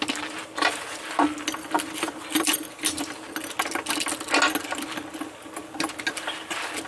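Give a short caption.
A yellow C-clamp and a metal heat block clicking and knocking irregularly as they are fitted and clamped under a steel press frame.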